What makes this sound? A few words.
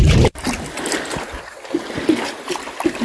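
wind, water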